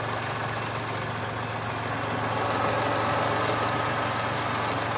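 Compact tractor engine idling steadily with a low hum; a steady higher whine joins in about halfway through.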